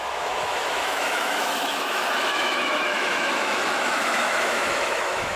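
EN57 electric multiple unit passing close by at speed: a steady rush of wheel and running noise that swells to its loudest about four seconds in as the cars go past.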